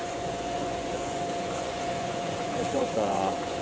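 Steady hiss of outdoor background noise with a constant thin hum running under it; a faint voice calls briefly about three seconds in.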